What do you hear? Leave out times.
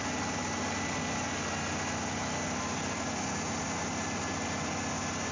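Heavy diesel engines of a Hyundai crawler excavator and a HOWO Sinotruk dump truck running steadily while soil is loaded into the truck bed.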